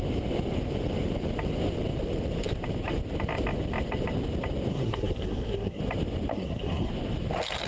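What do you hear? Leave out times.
Wind rushing over the microphone of an ultralight trike gliding with its engine shut off, with no engine running.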